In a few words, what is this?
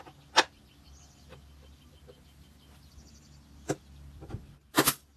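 woodworking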